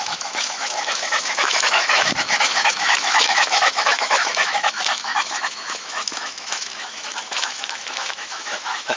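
Large dogs panting as they walk on leash, with footsteps crunching on a gravel track.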